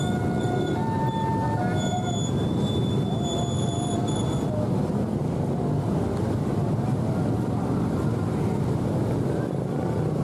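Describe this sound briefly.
Passenger train rolling slowly along the track into the station: a steady low rumble of wheels on rail.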